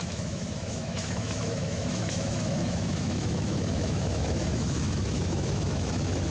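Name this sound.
background rumble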